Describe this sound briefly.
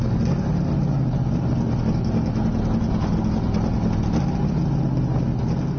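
NASCAR stock-car V8 engines running loudly at a steady speed.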